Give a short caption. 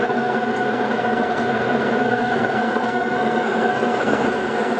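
Metal lathe running steadily with a constant whine while a center drill in the tailstock chuck cuts a starting center hole in a spinning aluminum casting, to locate the exact center before drilling.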